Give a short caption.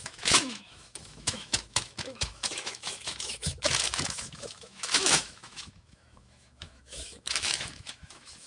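A spiral notebook's paper being crumpled and torn in loud, irregular bursts of crackling, with sharp knocks among them.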